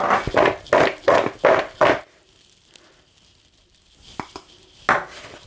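Raw, flour-dusted potato fries shaken around in a bowl: two bouts of quick rhythmic rattling swishes with a quiet pause between them, coating the chips in corn flour.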